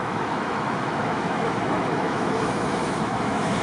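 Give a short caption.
Road traffic on a busy multi-lane street: a steady wash of car tyre and engine noise.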